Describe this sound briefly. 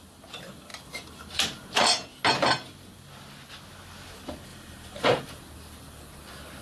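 Irregular metallic clinks and clanks as the steel wheels, brake hangers and linkage of a miniature steam locomotive are handled and lifted out of its frame. The sharp knocks come in clusters.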